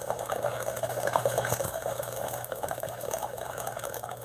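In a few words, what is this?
water tap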